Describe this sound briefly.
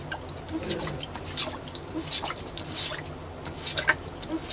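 An American shorthair cat lapping water from a sink basin.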